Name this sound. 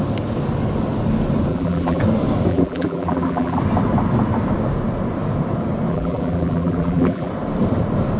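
car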